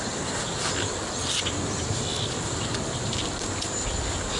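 Insects chirring in a steady high drone, with a few faint ticks and a short rustle about one and a half seconds in.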